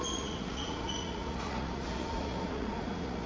berlin, hermannplatz: warenhaus, lebensmittelabteilung - the city, the country & me: food hall at karstadt department store
the city, the country & me: may 13, 2008